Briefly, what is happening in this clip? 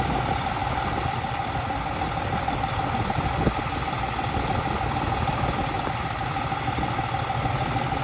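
Diesel fire truck engine idling steadily.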